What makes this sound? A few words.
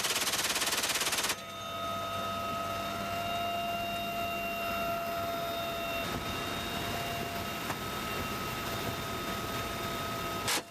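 machine gun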